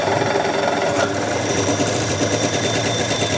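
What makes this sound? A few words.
snowmobile engine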